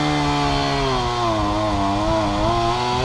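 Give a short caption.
Chainsaw running at working revs, its pitch rising and falling as it is pushed into the wood.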